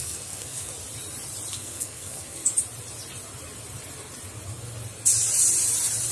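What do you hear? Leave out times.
Batter-coated prawns sizzling in hot oil in a steel pan.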